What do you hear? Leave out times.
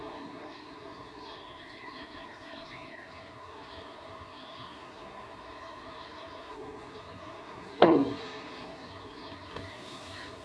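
Black tea poured from a glass teapot into two glass Turkish tea glasses.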